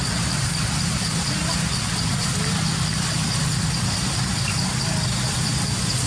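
Forest ambience with insects calling in a high, evenly pulsing chirr over a steady low hum; a single sharp click near the end.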